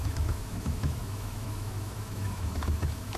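A steady low buzz, with a few scattered clicks of computer keys as a word is typed.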